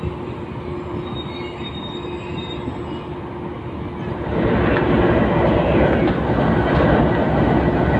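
GE C20EMP diesel-electric locomotive and its train rolling slowly along a platform, with a faint high wheel squeal. About four and a half seconds in, the sound turns louder and denser: the locomotive's running noise heard close up from on board.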